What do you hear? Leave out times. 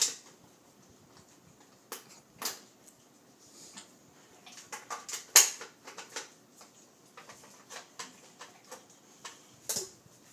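Hard plastic treat puzzle toy clacking and knocking on a tile floor as a boxer puppy noses and paws at it and its flip lids: irregular sharp clacks, a few much louder than the rest.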